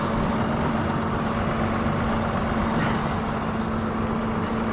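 Fendt tractor's diesel engine running steadily at a constant speed.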